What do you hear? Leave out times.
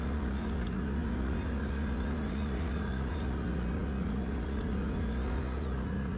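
ATV engine running steadily at low trail speed, heard close up from on board the quad.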